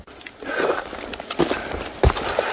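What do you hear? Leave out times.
Footsteps of a person walking over grass and dry pine-forest floor: irregular, light crunching and scuffing steps, a few louder than the rest.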